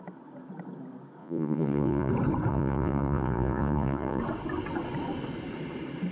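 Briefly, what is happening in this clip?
Scuba diver breathing through a regulator underwater.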